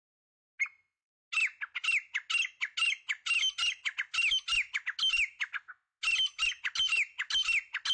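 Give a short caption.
Grey francolin calling loudly: two single short notes.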